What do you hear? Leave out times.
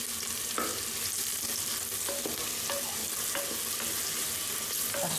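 Spices and green chillies frying in oil in a pressure cooker pot, with a wooden spatula scraping and tapping as they are stirred.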